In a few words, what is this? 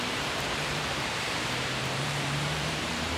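rain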